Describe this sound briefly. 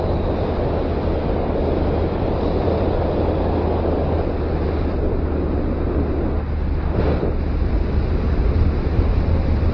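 Heavy wind rushing over the microphone of a riding motorcycle, with the Suzuki Bandit 1250's inline-four engine making a steady low drone underneath.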